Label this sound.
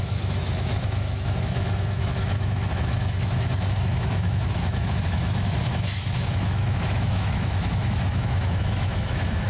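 freight train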